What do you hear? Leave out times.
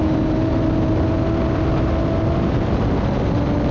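Honda Ridgeline trophy truck's HRC twin-turbo V6 running hard at steady high revs over a dense bed of wind and terrain noise.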